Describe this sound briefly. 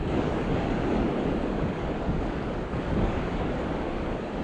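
Ocean waves breaking and washing up a sandy beach, a steady surf that swells and eases, with wind rumbling on the microphone.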